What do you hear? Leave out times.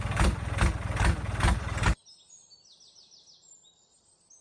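Engine running with a regular chugging beat.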